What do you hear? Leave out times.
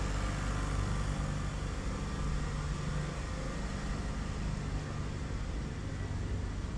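An engine running steadily, a low hum that holds even throughout.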